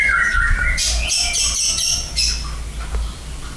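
Birds chirping faintly in the background: a few short whistled notes, and about a second in a quick run of high chirps, roughly five a second, for just over a second.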